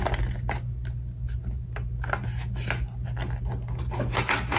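Folded paper of a paper airplane rustling and crackling in a string of short crackles as a pencil is worked into a small cut hole in the fold and the plane is handled, loudest about four and a half seconds in.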